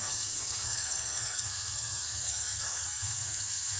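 Aerosol can of got2b Glued hair spray spraying onto hair in one continuous hiss, starting suddenly.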